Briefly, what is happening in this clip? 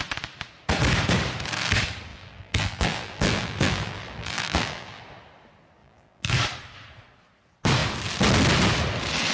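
Aerial fireworks bursting: two single bangs.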